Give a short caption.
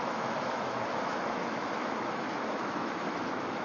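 Road traffic passing close by.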